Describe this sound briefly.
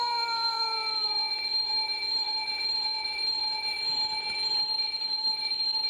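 An alarm ringing loud and steady.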